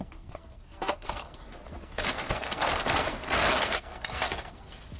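Paper food wrapper and cardboard burger box crinkling and rustling as they are handled. There is a sharp crackle about a second in, then a longer, louder stretch of crinkling from about two seconds in until past four.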